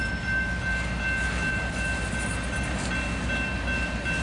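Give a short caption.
Freight cars of a Canadian National mixed train rolling past at a grade crossing: a steady, loud rumble of wheels on rail, with a constant high-pitched tone running through it.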